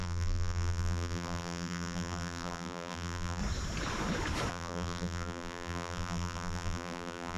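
Water lapping and splashing against a kayak hull in irregular small slaps, over a low rumble of wind on the microphone.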